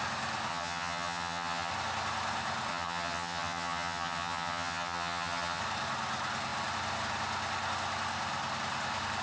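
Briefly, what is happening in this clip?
Yamaha Bolt C-Spec's air-cooled V-twin engine idling.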